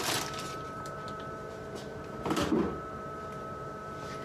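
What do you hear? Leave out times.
Condiment bottles and jars being taken out of a refrigerator's door shelves: irregular clinks, knocks and rustles.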